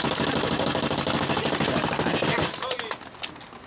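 A drum roll of rapid hand slaps on a plastic folding table, stopping abruptly about two and a half seconds in.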